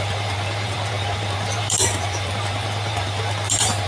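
Two faint computer mouse clicks, each a quick double click of press and release, about two seconds apart in near silence: the photo gallery being clicked on to the next picture.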